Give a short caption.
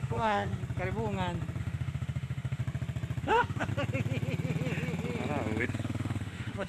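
A small engine running steadily with an even low rumble, with people's voices talking over it at several points.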